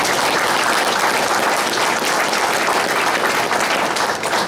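Room of seated guests applauding: a dense, steady round of clapping that starts suddenly and thins out into separate claps near the end.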